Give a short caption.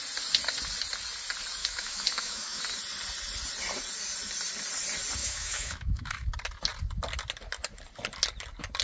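Aerosol spray-paint can spraying in a long steady hiss.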